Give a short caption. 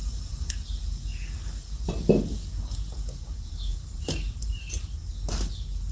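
A copper cooking pot is handled and set onto a metal trivet over wood embers, giving scattered clinks, scrapes and knocks.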